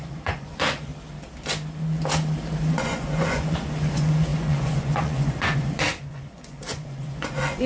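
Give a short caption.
A Chinese cleaver cuts celery stalks on a cutting board: single sharp knocks of the blade meeting the board, spaced irregularly, with a few quicker pairs. A low hum comes and goes underneath.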